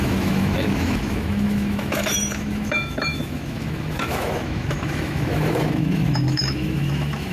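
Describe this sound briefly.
Steel gears and shaft of a Hino truck gearbox clinking and knocking against each other as the mainshaft assembly is handled and fitted together, about ten sharp metallic clinks, some ringing briefly, over a steady low hum.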